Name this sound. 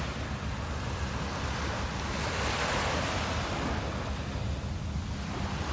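ocean waves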